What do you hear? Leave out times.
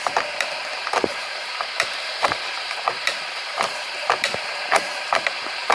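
T20 Torx driver backing out the screw that holds a BMW i8 paddle shifter to the steering wheel.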